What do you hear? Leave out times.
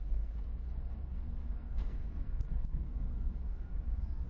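Car and towed utility trailer driving slowly over pavement: a steady low engine and road rumble with scattered light clicks and rattles.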